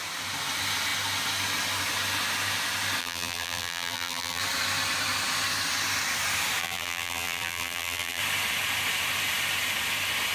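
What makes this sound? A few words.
electric drill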